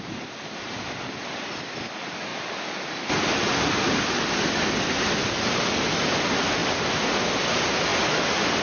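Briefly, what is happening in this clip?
Floodwater pouring through a sluice into the River Nene: a loud, steady rush of churning white water.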